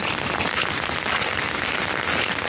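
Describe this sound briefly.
Steady rain: a dense, even hiss of many small drop impacts that keeps up without change.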